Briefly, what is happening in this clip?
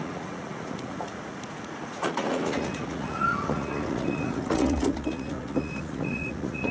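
Interior of a Siemens Combino low-floor tram pulling away from a stop.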